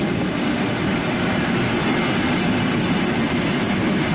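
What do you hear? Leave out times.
A long train passing at close range, its wheels running over the track at a steady, loud level.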